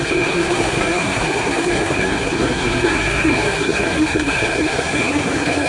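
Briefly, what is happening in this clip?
Athens Metro electric multiple-unit train approaching through the tunnel and running into the underground station.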